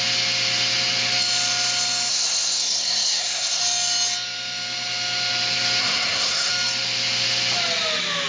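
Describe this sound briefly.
Table saw running steadily.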